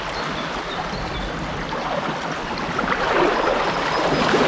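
Shallow river running over a stony bed: a steady rush of flowing water that grows a little louder about three seconds in.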